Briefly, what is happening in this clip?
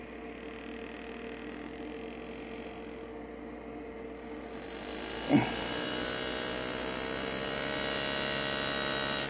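Power-assisted hand-engraving graver buzzing as it cuts small chips out of a pewter chalice, over a steady hum.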